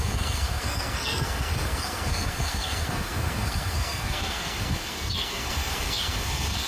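Small birds chirping, short high notes and quick falling calls repeated throughout, over a steady low rumble of wind on the microphone.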